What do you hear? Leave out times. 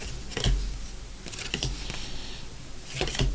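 Baseball cards being flipped through by hand, one at a time from one stack to the other.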